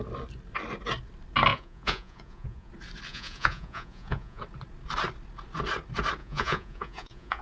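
Kitchen knife slicing fruit on a wooden cutting board: irregular taps of the blade on the wood and scrapes as the pieces are pushed off the board into a glass.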